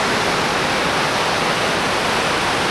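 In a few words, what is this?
flood torrent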